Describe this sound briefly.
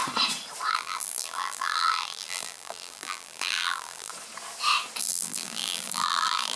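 A child whispering in short breathy phrases, too soft to make out, with a few light knocks as plush toys and props are handled on a wooden floor.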